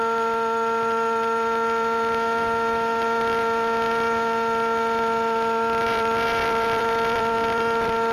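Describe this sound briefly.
Electric motor and propeller of an AXN Floater foam RC plane, heard from a keychain camera on board: a loud, steady whine.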